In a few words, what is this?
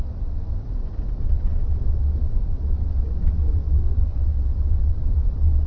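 train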